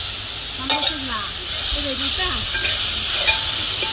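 Mashithandu leaves sizzling in hot oil in a pan while being stirred, a steady frying hiss, with one sharp clack of the stirring spoon against the pan about a second in.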